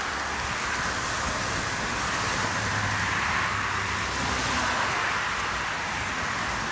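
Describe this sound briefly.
Twin rear-mounted turbofan jet engines (General Electric CF34) of a Canadair CRJ-900 on its landing rollout.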